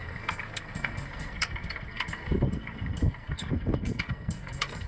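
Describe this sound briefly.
Tow vehicle's engine idling steadily.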